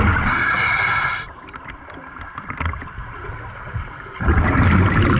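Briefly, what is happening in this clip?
A diver breathing underwater through a scuba regulator.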